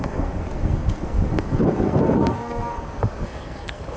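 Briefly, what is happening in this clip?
Wind buffeting a camcorder microphone.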